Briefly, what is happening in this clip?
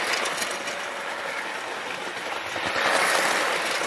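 Vintage electric toy train running around its metal track loop.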